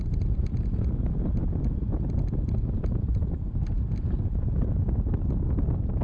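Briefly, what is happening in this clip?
Wind buffeting the microphone on a moving golf cart: a steady low rumble, with frequent small clicks and rattles as the cart and camera mount jolt over the road.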